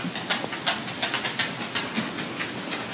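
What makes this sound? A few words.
dog claws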